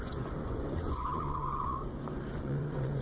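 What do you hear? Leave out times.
Car engine running under hard driving through an autocross course, heard from inside the cabin. Its tires squeal briefly in about six short bursts as it corners through the cones.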